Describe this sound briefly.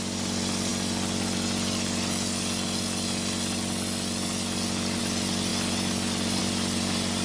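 Motor of a spray rig running steadily under load, with the hiss of a hand spray gun applying a coating.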